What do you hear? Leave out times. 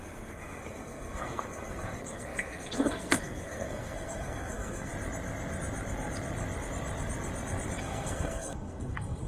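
Insects trilling steadily in the background.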